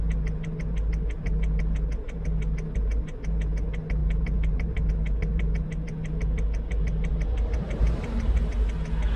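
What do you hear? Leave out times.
Engine idling, heard from inside a vehicle cabin: a steady low rumble with a fast, even ticking running through it.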